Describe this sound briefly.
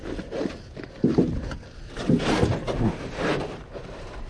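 Gear being rummaged through on the floor of an aluminum jon boat.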